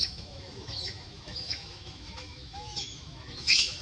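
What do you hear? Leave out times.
A run of short, high-pitched squeaks and chirps. It opens with one longer, slightly rising call.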